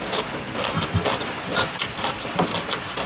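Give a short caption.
Close-up eating sounds.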